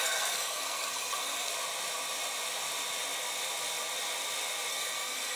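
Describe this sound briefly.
An end mill on a milling machine cutting a slot in cast aluminium, a loud, steady, high-pitched cutting noise.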